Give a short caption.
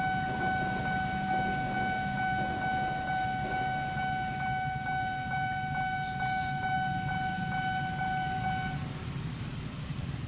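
Railway level-crossing warning signal sounding a steady ringing tone over the low rumble of a passing train.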